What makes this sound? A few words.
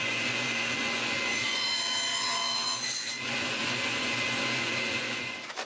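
handsaw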